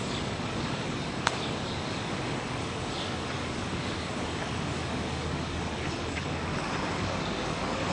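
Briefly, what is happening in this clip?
Steady city street traffic noise, a low hum of passing and idling vehicles.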